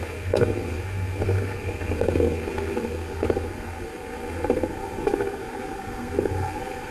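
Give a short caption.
Steady rush of wind over a camera microphone in paraglider flight, with scattered, irregular clicks.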